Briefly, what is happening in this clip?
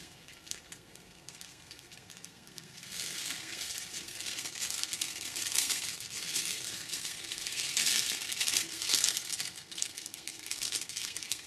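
Bubble wrap and a thin plastic bag crinkling and crackling as they are handled and unwrapped from around a camera body.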